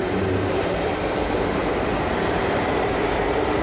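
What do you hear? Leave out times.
1/14 scale radio-controlled tractor truck driving slowly past, with a steady engine-like rumble.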